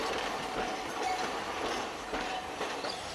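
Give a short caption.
Hiroden 350-class street tram car 353 passing at close range: its traction motors whine, and the wheels clack sharply over rail joints and pointwork.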